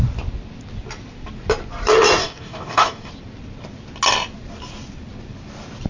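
Knives and dishes clinking as tomatoes are cut over plates: about four sharp, ringing clinks, the loudest about two seconds in and another a little after four seconds.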